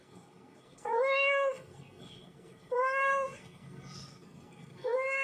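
Male domestic cat in heat calling for a female: three drawn-out meows at a steady pitch, about two seconds apart, after the tail of one more at the very start.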